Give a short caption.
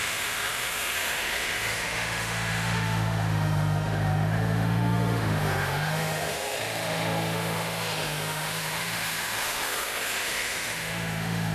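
2012 Arctic Cat Wildcat 1000 side-by-side's V-twin engine revved hard and held high while the machine spins donuts in snow, its pitch wavering and swelling as it slides.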